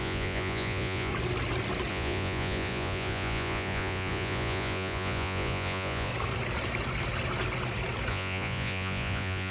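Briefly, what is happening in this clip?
Water trickling and pouring steadily into a small koi pond.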